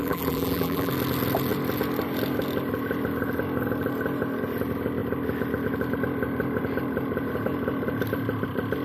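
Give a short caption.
Paramotor engine and propeller running at a steady low throttle.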